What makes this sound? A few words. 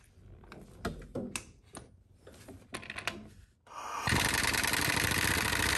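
impact wrench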